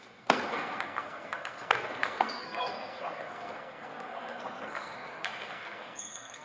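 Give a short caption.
Table tennis balls clicking off paddles and the table in a large gym hall, over the chatter of many voices.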